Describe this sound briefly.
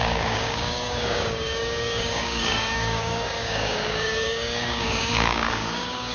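Radio-controlled helicopter flying 3D aerobatics: a steady whine from the rotor and drivetrain that wavers up and down in pitch.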